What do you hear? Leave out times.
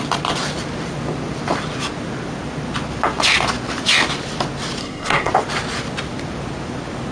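Paper booklet pages being turned by hand: a few brief paper rustles and flicks spread out.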